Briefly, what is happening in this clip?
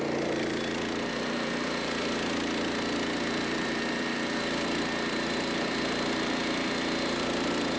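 Harbor Freight band sawmill's small gasoline engine running steadily under load while the band blade cuts along an oak log, its note shifting slightly a few times as the load changes.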